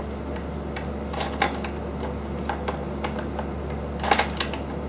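J-band resistance tubing and its wall clip giving a few faint, scattered clicks and ticks as the arm circles against the band, with a small cluster about four seconds in, over a steady low hum.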